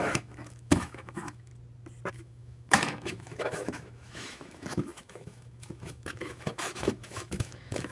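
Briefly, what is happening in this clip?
A cardboard USPS mailing box being torn open by hand.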